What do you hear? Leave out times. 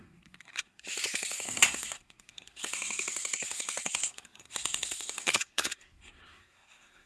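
Airsoft guns firing on full-auto in rapid clattering bursts.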